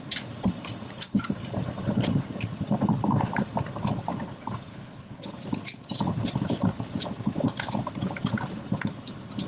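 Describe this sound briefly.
Metal kitchen tongs clicking and clinking against a stainless steel saucepan while lasagne sheets are fed into boiling water, in irregular sharp taps.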